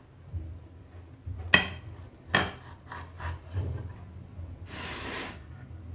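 Table knife cutting through a soft pan-baked apple cake on a ceramic plate. Two sharp clinks with a brief ring as the blade meets the plate, about one and a half and two and a half seconds in, then a few softer taps, and a short rasping scrape of the blade drawn through the crust about four and a half seconds in.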